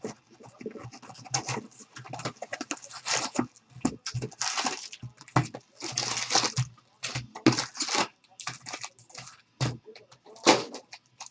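Baseball card box and foil pack wrappers being torn open and handled: irregular tearing, crinkling and rustling with short sharp scrapes.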